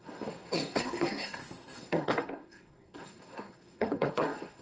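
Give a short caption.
Unpacking a coffee machine.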